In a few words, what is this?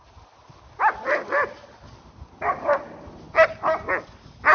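dog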